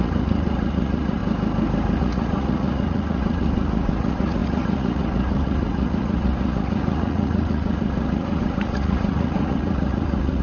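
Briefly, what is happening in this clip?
Outrigger fishing boat's engine running steadily at a constant speed.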